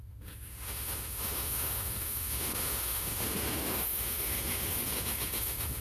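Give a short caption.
Shredded mulch of straw, corn husk and banana peel pouring out of a woven plastic sack onto a compost pile, with the sack rustling.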